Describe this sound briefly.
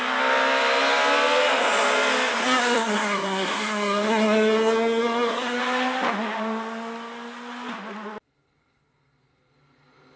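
Rally car engine at high revs passing close by, its pitch dropping and climbing several times with gear changes and lifts off the throttle.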